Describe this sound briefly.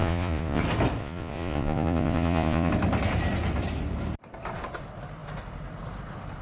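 Diesel engines of JCB backhoe loaders and tracked excavators running during the demolition of concrete buildings, with rapid clatter and knocks over the engine drone.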